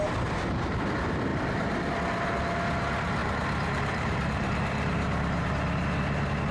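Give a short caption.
Classic Scania 141 trucks with V8 diesel engines driving past close by one after another, their engines loud with a deep low rumble.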